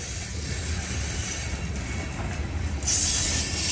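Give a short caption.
Covered hopper cars of a long freight train rolling past: a steady low rumble and rattle of wheels on the rails.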